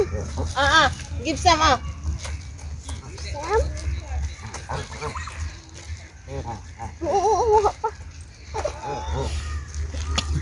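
Canada geese close by giving short nasal calls, several times, with one longer wavering call about seven seconds in.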